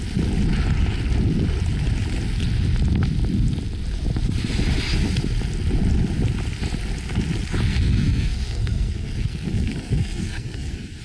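Wind rushing over the microphone during a downhill ski run, with the hiss of skis carving turns through snow swelling a couple of times. It dies down near the end.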